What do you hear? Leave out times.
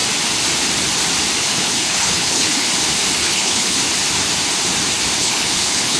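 Waterfall plunging into a rock pool: a steady, unbroken rush of falling water.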